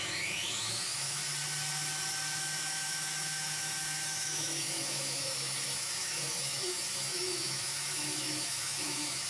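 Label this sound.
circular saw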